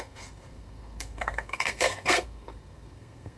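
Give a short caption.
Scissors cutting through heavyweight paper card in short snips.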